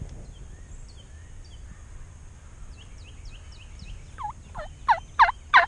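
A turkey yelping: a run of five loud, separate notes, about three a second, growing louder about four and a half seconds in. Faint high chirps of a small bird come before it, and there is a low thump near the end.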